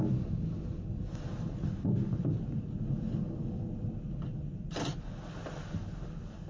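Inside a Panoramic Mont Blanc gondola cabin running along its cable: a steady low rumble with a few sharp knocks, the loudest about two seconds in followed by a second, and a short rush of hissing noise about five seconds in.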